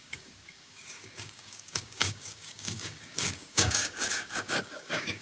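Kitchen knife slicing through a cherry tomato, its skin and flesh giving a run of small, crisp crackles that come thicker and faster in the second half.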